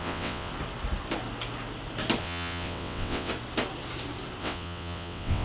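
Scattered light clicks and taps at an irregular pace, about nine in all, over a faint steady low hum.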